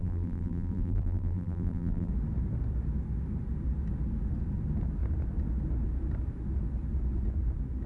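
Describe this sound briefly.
Steady low road and engine rumble of a car driving, heard from inside the cabin.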